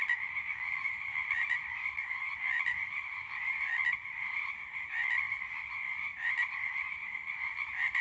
Many Frogs at Night in Marsh
Frogs. So many frogs around sundown on a forest trail in Vancouver, Canada. Got in real close to record this with my phone. Slap a bunch of reverb on this clip and you've got some nice nighttime ambience for a film.
You can use the sound regardless, but I would love to see what people use it for. Thanks, and happy mixing!
nature, nature-ambience, marsh, morning, ambient, water, swamp, field-recording, forest, sundown, late, toads, frogs, twilight, ambiance, night, sunset, early